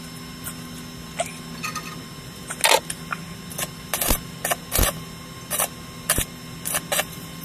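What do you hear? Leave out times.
Stick-welding electrode striking a sheet-steel box in short arc tacks.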